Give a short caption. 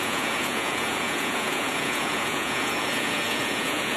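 Adult diaper production line running at speed: a steady, dense mechanical din with a fast, fine rattle that does not change.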